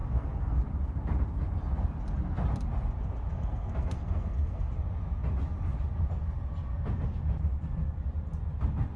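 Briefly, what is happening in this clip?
Running noise heard from inside an E231-series electric train's motor car, with repeated clicks of the wheels over rail joints.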